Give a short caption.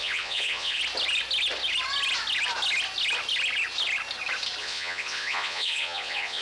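Several small caged birds chirping rapidly and continuously.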